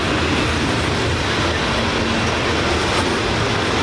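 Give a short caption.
Freight cars of a long mixed freight train rolling past: gondolas, covered hoppers and tank cars, with the steady rumble of steel wheels on the rails.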